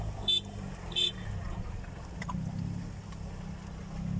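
A vehicle engine running with a steady low rumble, with three short high-pitched beeps in the first second or so.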